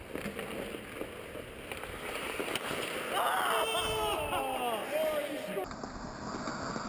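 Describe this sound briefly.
Hockey skates scraping and carving on the ice, with a few sharp clacks of stick and puck.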